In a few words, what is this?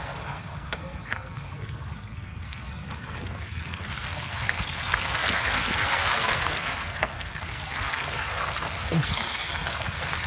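water splashing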